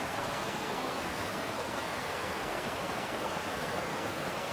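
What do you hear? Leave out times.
Shallow rocky river running over stones and riffles: a steady, unbroken rush of water.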